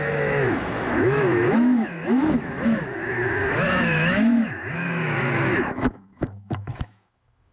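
FPV quadcopter's brushless motors whining, the pitch swooping up and down with the throttle. About six seconds in come four sharp knocks as the drone hits the ground and tumbles into the grass, and the motors stop.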